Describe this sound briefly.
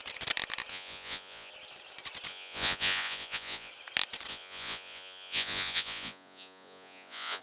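Steel trowel scraping mortar and tapping on red clay bricks as they are set, with bricks clinking against each other.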